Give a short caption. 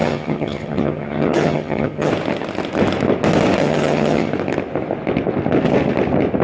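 New Year's fireworks and firecrackers going off in many places at once.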